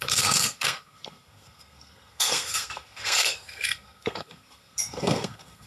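Handling noise at a refrigerator compressor's terminals: a few short clinks and rustles as wire connectors are pushed on, in separate bursts with quiet between.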